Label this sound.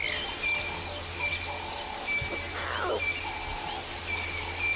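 lion cub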